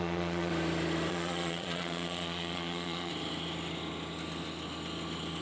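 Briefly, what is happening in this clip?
John Deere 1025R compact tractor's three-cylinder diesel engine running steadily. It is first heard close up and stationary.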